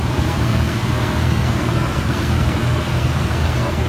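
Steady low rumble of urban outdoor background noise, such as street traffic.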